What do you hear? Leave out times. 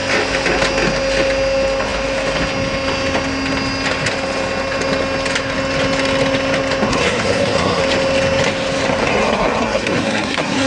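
Car crusher flattening a 1991 Honda Civic Si hatchback: many sharp cracks and snaps as the car's body crumples under the descending lid, over the steady hum of the crusher's hydraulic power unit.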